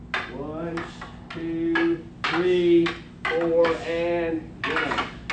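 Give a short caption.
Wooden bokken practice swords knocking together in partner cut-and-block drills: a series of sharp, irregular clacks.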